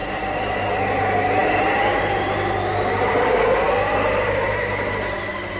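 An eerie wavering whine that slowly glides up and down in pitch and swells in the middle, over a steady low hum.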